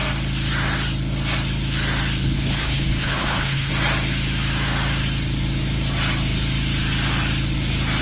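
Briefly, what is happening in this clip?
Pressure washer running, its wand blasting a high-pressure water jet onto a concrete floor: a steady low drone from the machine under a loud, constant spray hiss.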